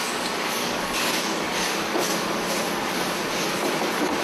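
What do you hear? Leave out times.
Steady rushing noise of workshop machinery running.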